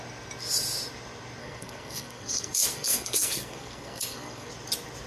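Close-up eating sounds: wet lip smacks and finger-sucking while eating saucy boiled crab, with a short cluster of sharp smacks about two and a half seconds in and a few single clicks after.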